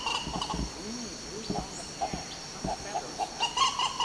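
A pair of macaws calling in flight: a fast run of repeated calls, about five a second, that fades out half a second in and starts up again near the end.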